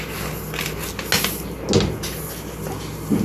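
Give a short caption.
Crisp grill-toasted bread crackling as a sandwich half is torn apart by hand: a handful of faint, separate sharp crackles over a low room hum.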